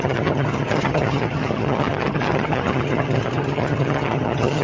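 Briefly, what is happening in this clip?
Wind rushing past a bus moving at highway speed and buffeting the microphone, over the bus's steady road and engine noise with a low hum.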